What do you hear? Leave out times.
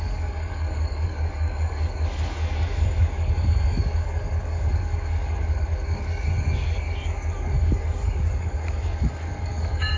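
Pair of EMD SD40N locomotives, each with a 16-cylinder 645 diesel, running under load while shoving a cut of freight cars.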